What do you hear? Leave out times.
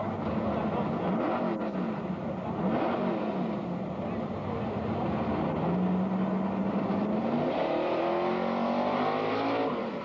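A pickup truck's engine revving hard and accelerating, its pitch climbing and dropping several times through the run.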